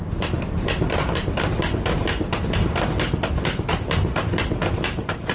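Foot pump being worked quickly to inflate a soft car tyre: a fast, even run of clicks and puffs of air, about five a second, that stops abruptly near the end.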